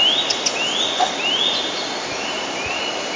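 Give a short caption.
A bird calling in short runs of about four quick, rising whistled notes.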